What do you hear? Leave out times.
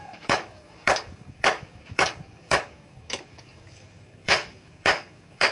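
Hand hammer striking hot rebar on a steel post anvil as the blade is drawn out.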